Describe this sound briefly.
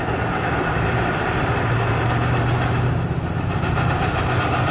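Approaching steam train heard from down between the rails.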